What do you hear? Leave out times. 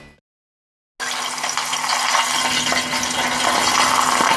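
A lobster tail deep-frying in oil at 190 °C in an electric deep fryer: steady sizzling and crackling.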